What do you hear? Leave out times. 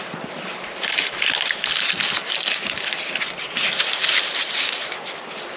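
Dry crinkling and scraping of tinder being worked by hand over a fire lay of split wood and pine boughs.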